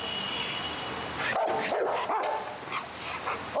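Rottweiler barking excitedly at a ball held up out of reach, loudest in a run of barks about one and a half seconds in.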